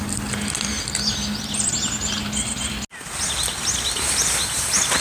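Small birds chirping repeatedly in the background, with a few soft clicks in the first second as a cat crunches dry kibble. A faint steady hum underneath cuts off suddenly about three seconds in.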